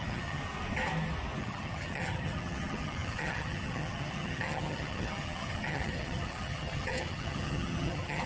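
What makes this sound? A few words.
construction machinery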